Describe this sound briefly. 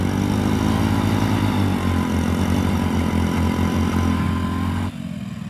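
Small single-cylinder commuter motorcycle engine idling steadily with an even low pulse.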